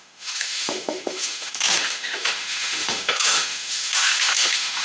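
A run of sharp clicks, knocks and light clatter from a hotel room door being opened with its key-card lock and lever handle.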